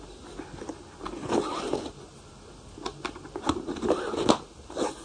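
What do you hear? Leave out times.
Shoe polishing: irregular rubbing and scratching strokes on shoe leather, with scattered sharp clicks.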